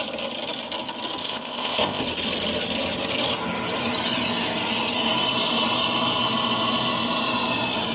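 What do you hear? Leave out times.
Mains water rushing through an open filling-loop valve and braided hose into a Daikin heat pump's heating circuit, raising the system pressure: a loud steady hiss with a whistling tone that shifts in pitch.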